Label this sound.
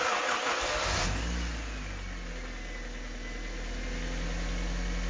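car engine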